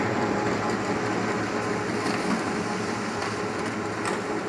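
Desktop laser printer running as it prints a page, a steady mechanical run with a faint thin whine.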